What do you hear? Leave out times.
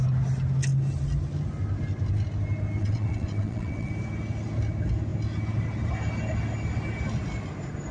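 Car cabin interior while driving: steady engine and road rumble.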